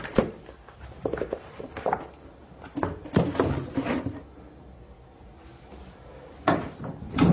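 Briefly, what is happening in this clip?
Handling noise from a handheld camera: irregular knocks, clicks and rustles.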